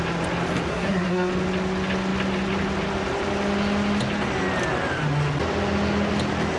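Antonov An-2's nine-cylinder radial engine running, a steady loud drone with low tones that change pitch every second or two.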